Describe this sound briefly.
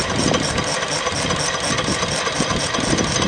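Small vintage stationary engines running, each firing stroke heard in a fast, even ticking beat.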